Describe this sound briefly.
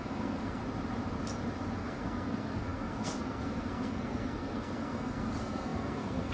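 Tsukuba Express TX-2000 series electric train running, a steady rumble of wheels and motors heard from the cab.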